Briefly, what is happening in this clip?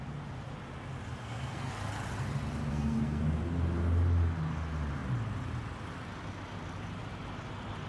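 Road traffic: motor vehicles passing close by over a steady traffic hum.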